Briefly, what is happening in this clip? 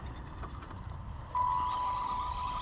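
Electric motors of radio-controlled Tamiya buggies whining, rising and falling in pitch as the cars speed up and slow across the grass.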